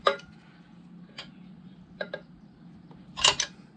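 A wrench and the man's hands working on the Ironhead engine's pushrods and adjusters make about six sharp metal clicks and clinks, spaced unevenly, with the loudest double clink near the end.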